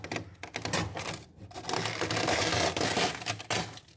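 Fingers scraping dry, flaky freezer frost off the inside of a freezer: a dense crackling scratch, in two long strokes with a short break about one and a half seconds in.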